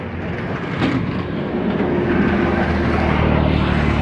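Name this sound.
boat engine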